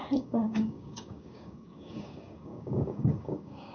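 A quiet room with a few brief voice sounds near the start and a single sharp, low thump about three seconds in.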